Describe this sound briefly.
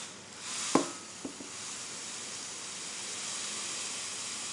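Caustic soda being added to water in a glass measuring jug and stirred with a utensil. Sharp clinks and knocks against the glass come first.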